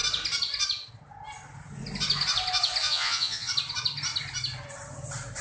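A flock of aviary finches chirping, many short high calls overlapping in a busy chatter that pauses briefly about a second in, over a faint low hum.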